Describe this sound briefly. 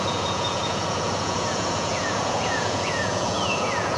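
Bird calls over a steady low outdoor hum: a few short downward-sliding chirps.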